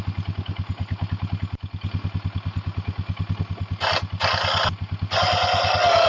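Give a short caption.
Knocks and clanks from handling an ATV's snow plow blade.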